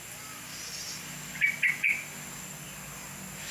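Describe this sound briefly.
Caged yellow-vented bulbul calling.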